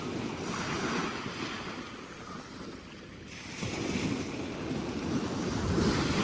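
Small waves breaking and washing up a gravel beach, with wind buffeting the microphone. The wash eases about one and a half seconds in and builds again about three and a half seconds in.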